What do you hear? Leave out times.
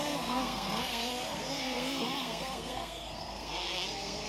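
Two-stroke petrol engines of several large-scale RC off-road buggies racing together, their pitches rising and falling as they throttle up and back off around the track.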